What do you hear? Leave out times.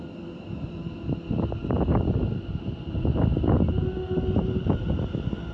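London Overground electric multiple unit moving through the station.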